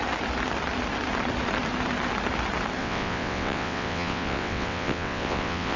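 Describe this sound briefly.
Steady rain falling through forest trees onto a wet walkway: a dense patter of drops with occasional louder single drips.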